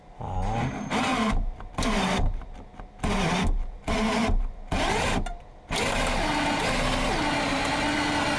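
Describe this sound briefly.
Cordless drill-driven winder of a urethane cut-out wire system, pulling the cutting wire through the glass's urethane bead.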